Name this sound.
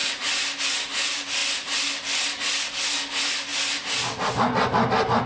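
wood sanding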